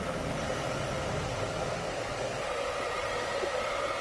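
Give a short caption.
Handheld hair dryer running steadily on one pitch, blowing onto a silkscreen frame to dry its freshly coated photo emulsion.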